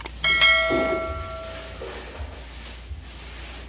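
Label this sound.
metal kitchenware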